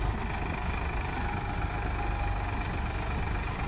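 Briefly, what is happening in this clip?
Sonalika DI-47-RX tractor's diesel engine running steadily.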